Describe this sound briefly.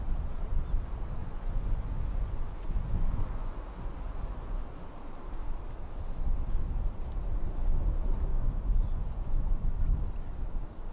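A steady, high-pitched chorus of insects, over an uneven low rumble that swells and fades.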